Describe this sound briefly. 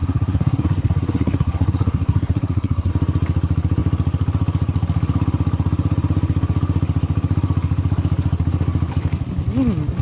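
Motorcycle engine running steadily at low speed while the bike is ridden over a rocky dirt trail, heard from on the bike.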